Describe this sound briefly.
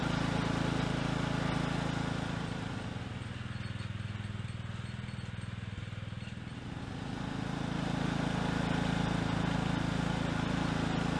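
Garden tractor engine running steadily as the tractor is driven along.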